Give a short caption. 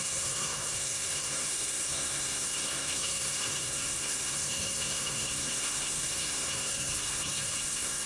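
Steady electrical hum and whine from an ultrasonic test rig, with many high, flat tones over a low buzz.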